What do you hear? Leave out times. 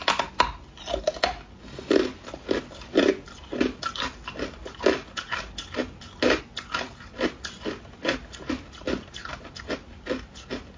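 Ice being bitten and chewed, close to the microphone: irregular sharp crunches and crackles, a few louder crunches among quicker small ones.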